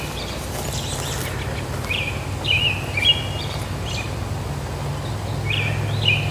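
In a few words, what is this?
bird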